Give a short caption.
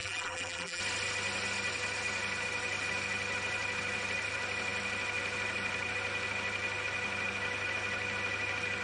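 Lathe running steadily, its parting tool cutting off a length of tube held in the three-jaw chuck, with a constant motor hum and a steady whine.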